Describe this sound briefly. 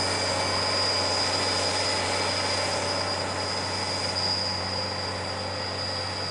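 Fendt 718 Vario tractor running steadily under load while pulling an eight-furrow plough and driving a front-mounted rotary cultivator.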